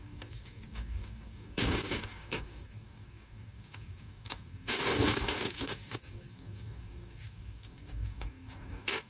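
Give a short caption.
Sunflower seeds clicking and rattling on a plate as fingers pick through them and press them into a raw potato.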